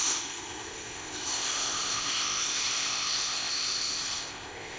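Handheld angle grinder cutting a piece of steel: a steady, loud grinding with the motor's hum underneath. It eases off less than a second in and again near the end.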